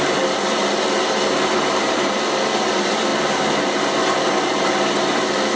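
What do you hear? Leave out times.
A small electric motor running steadily, a constant machine hum with several steady tones.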